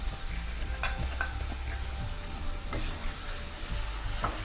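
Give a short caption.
Green peas and freshly ground green masala paste sizzling in oil in a nonstick kadhai, being fried while a spatula stirs and scrapes through them, with a few sharp clicks of the spatula against the pan.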